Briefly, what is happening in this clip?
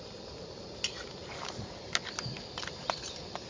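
Perforated metal ladle stirring a thick crab curry in a wide metal kadai.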